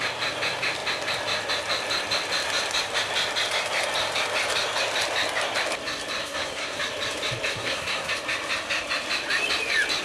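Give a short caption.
Garden-scale model steam locomotive and coaches running along outdoor track, a steady quick, even beat with a rattle and hiss.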